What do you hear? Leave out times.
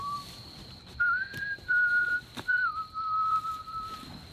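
A person whistling a slow tune in long held notes that step up and down in pitch, over a steady faint high-pitched tone.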